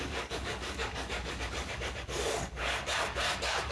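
Microfiber cloth rubbing leather conditioner cream into a leather car seat in quick, even back-and-forth strokes. The strokes grow firmer and slower, about three a second, near the end.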